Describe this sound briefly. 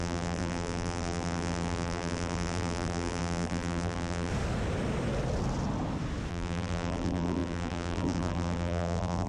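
Loud, steady wind rushing over a GoPro camera's microphone in wingsuit freefall, a dense buffeting noise heaviest in the low end.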